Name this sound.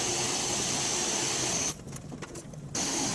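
drill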